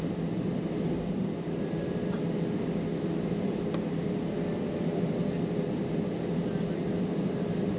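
Airbus A320's jet engines running steadily, heard from inside the passenger cabin as the aircraft taxis: an even low drone with a faint steady tone above it.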